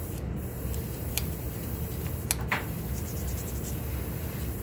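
Sandpaper rubbing over cured epoxy putty, the sculpted hair of a small figure head, in soft scratchy strokes with a few sharper scratches.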